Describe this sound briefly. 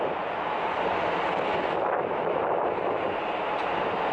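Wind rushing over the microphone on the open deck of a ferry under way: a steady noisy rush with a faint low hum underneath.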